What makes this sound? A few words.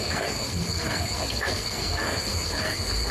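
bee smoker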